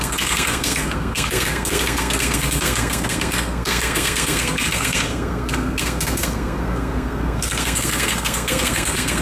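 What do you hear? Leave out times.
Fast, continuous typing on a Royal Kludge RK837 mechanical keyboard: a dense clatter of key clicks.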